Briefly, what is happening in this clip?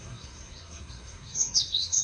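Cinereous tit (glatik batu) singing.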